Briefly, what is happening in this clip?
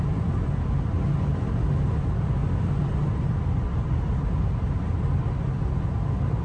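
Interior noise of a 2001 Nissan Maxima GLE cruising at freeway speed.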